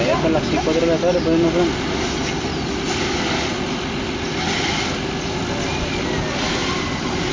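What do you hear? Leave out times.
A steady low hum of a running engine.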